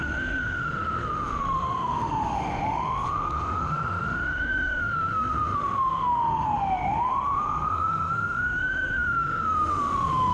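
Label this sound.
siren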